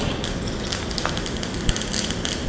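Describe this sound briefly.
Mustard seeds and green chillies spluttering in hot oil in a small steel pan, a steady stream of small pops and crackles.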